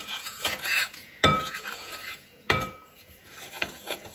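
Metal spoon stirring flour into a runny sour-cream batter in a glass mixing bowl: soft scraping, then two ringing clinks of spoon against glass about a second and a quarter apart.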